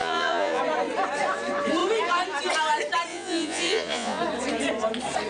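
Several people talking over one another in a room: continuous overlapping chatter, no single voice clear.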